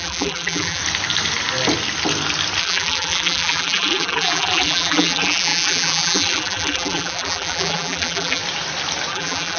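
Pieces of white pomfret shallow-frying in oil in a non-stick pan, sizzling steadily. A steel spoon stirs and turns them with light scrapes and taps. The sizzle swells briefly about five and a half seconds in, as pieces are turned.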